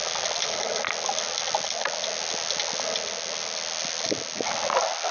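Muffled underwater ambience heard by a camera below the sea surface: a steady hiss with scattered faint clicks and crackles, and a thin high steady whine throughout.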